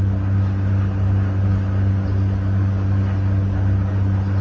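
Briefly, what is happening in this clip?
Steady low-pitched electrical hum with a few overtones, over a faint hiss.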